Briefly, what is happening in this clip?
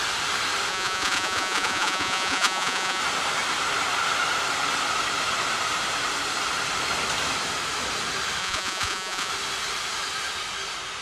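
Freight train of bulk hopper wagons rolling past.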